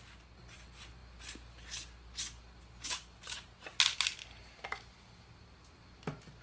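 Plastic parts of an Irrigreen sprinkler head being twisted and pulled apart by hand: rubbing and scraping of plastic with scattered sharp clicks, loudest in a quick cluster about four seconds in and once more near the end.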